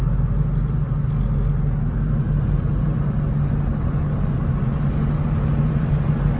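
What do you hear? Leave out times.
Steady road and engine rumble inside a moving car's cabin.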